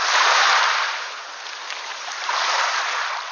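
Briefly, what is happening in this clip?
Small ocean waves breaking and washing up a beach.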